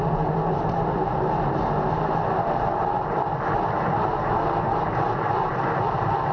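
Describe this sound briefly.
Aerotow launch heard from inside a glider cockpit: the tow plane's engine at full power ahead.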